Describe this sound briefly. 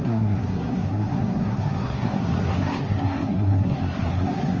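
Several four-cylinder demolition derby cars' engines revving up and down over one another, with a few crashes of cars hitting each other.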